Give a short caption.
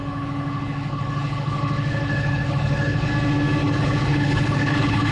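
Colas Rail Class 70 diesel locomotive, with its GE PowerHaul V16 engine, approaching at the head of a tank train. Its steady engine note grows gradually louder as it draws near.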